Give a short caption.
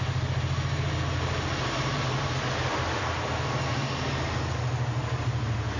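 Two DFB-class diesel-electric locomotives pass close with their engines running loud and low.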